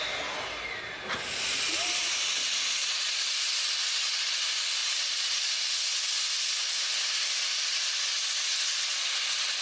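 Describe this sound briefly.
Class 8620 steam locomotive No. 8630 blowing steam from its open cylinder drain cocks.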